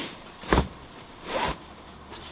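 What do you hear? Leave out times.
Heavy duffel bags being handled and loaded into a bus luggage hold: a few sudden thuds and knocks.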